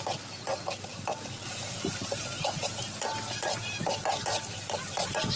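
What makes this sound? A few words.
wok stirring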